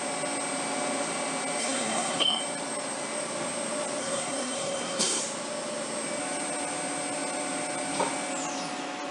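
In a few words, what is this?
CNC mill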